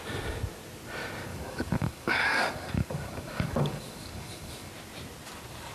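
Heavy gear box casting, hung from a shop hoist, being worked into a surface grinder's base: a few sharp knocks of metal on metal and one short, loud rush of noise about two seconds in.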